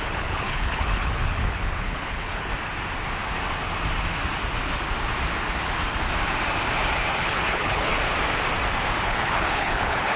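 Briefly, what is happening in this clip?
Boeing 737-800's CFM56-7B turbofan engines running at low power as the airliner slows and taxis off the runway after landing: a steady jet rumble and rush with no speech.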